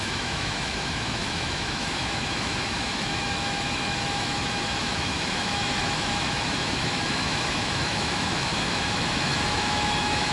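GE GEnx-2B turbofan running at high thrust: a steady jet roar with several constant whining tones from the engine.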